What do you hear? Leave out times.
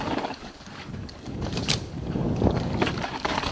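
Mountain bike running fast down a dirt forest trail: wind buffeting the microphone.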